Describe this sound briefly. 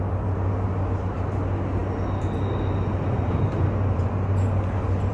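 JR East E235 series electric train running on the line, heard from inside the front cab: a steady running noise of wheels on rail with a low hum underneath.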